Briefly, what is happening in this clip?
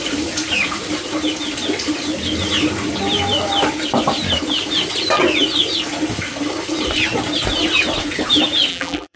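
Birds chirping throughout in many short, quick downward chirps, over a steady low hum.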